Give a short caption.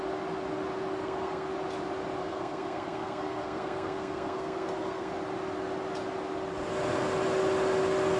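Steady hum and whir of a standing EF81 electric locomotive's auxiliary machinery, with one held mid-pitched tone throughout.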